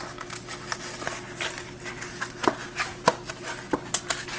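Stiff paperboard of an MRE entree carton rustling and scraping as it is handled: a string of light scratchy ticks, with a sharper one near the end.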